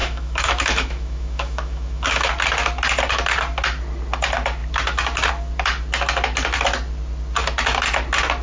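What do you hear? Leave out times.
Typing on a computer keyboard.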